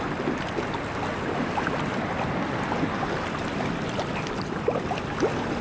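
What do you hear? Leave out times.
Steady wind and lapping water, with a few small knocks.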